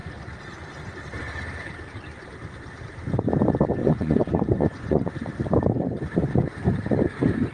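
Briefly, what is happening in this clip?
Wind buffeting the microphone while riding at speed, with motorcycle engine noise underneath.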